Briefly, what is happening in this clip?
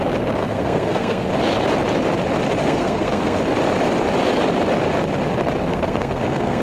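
A motor scooter's small engine running under way through city traffic, with a steady rush of wind and road noise.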